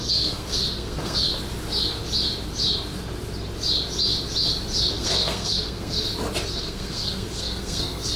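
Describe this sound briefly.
Paint roller working thick copper anti-fouling paint onto a boat hull.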